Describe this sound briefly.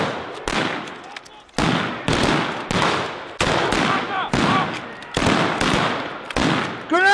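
Heavy gunfire from machine guns and rifles.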